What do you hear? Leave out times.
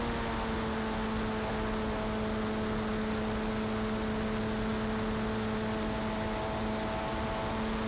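RC model airplane's motor and propeller heard from onboard, a steady drone with wind rushing over the microphone.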